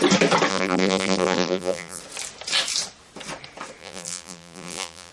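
Glass bottle of oil-and-vinegar salad dressing shaken hard, the liquid sloshing in quick strokes for about two and a half seconds. After that come only a few faint handling sounds.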